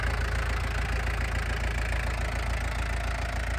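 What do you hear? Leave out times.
Yanmar FX32D compact tractor's 32 hp four-cylinder diesel engine idling steadily.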